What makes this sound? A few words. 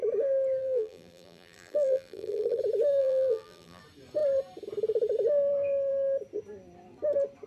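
dove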